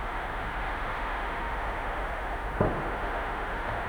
Soundscapes > Urban
20251231 23h55 Albi arret de bus Strasbourg - Happy new year!
Subject : The new year heard from Albi madeleine side. New year 5min in recording. Date YMD : 2025 December 31st at 23h55 until 2026 at 00h10 Location : Strasburg bus stop at Albi 81000 Tarn Occitanie France. Hardware : Dji Mic 3 TX Weather : -2°c ish Processing : Trimmed and normalised in Audacity.
ambience, french